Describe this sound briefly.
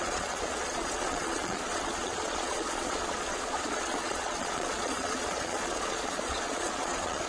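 Small woodland stream running and splashing over a little step in its stony bed, a steady rush of water with no let-up.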